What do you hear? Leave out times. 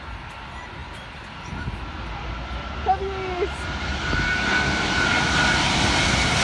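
An Airbus A380's four Rolls-Royce Trent 900 jet engines as the airliner passes low overhead on final approach.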